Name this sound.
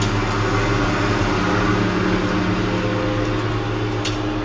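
machine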